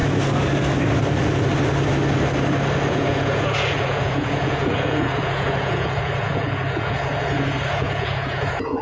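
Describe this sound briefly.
Steady low drone of a river passenger launch's engine while underway, under a constant wash of wind and water noise.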